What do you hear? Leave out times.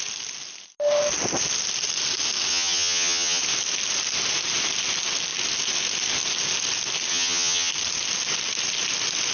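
Heavy rain falling steadily, a dense even hiss.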